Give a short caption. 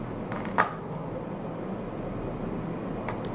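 Kitchen knife cutting carrots and green beans on a wooden chopping board.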